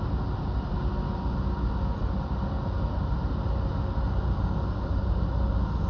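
Steady low rumble of a large container ship's engines passing close by, with a faint steady hum above it.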